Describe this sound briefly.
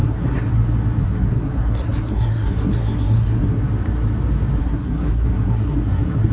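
Steady low mechanical rumble with a constant hum, like a running engine, with a few faint clicks.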